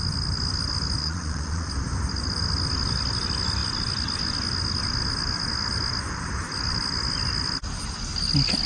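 Insects trilling in one high, steady tone that stops and starts again a few times, over a low, steady rumble.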